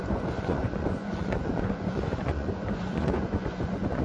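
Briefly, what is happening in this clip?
A small aluminum boat's motor running steadily at a low, trolling speed, a constant hum, with wind buffeting the microphone.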